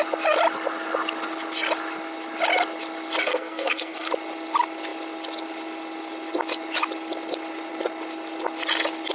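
Small clicks, taps and scrapes of plastic and metal parts being handled as a Yaesu FT-991A transceiver's front panel is fitted back onto its chassis, with a few sharper clicks in the second half. A steady low hum runs underneath.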